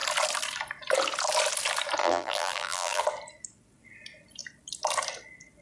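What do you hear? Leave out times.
Hands squeezing and kneading a watery marble-powder slurry.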